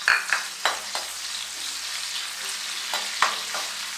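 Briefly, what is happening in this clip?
Sliced onions sizzling in hot oil in a metal kadai.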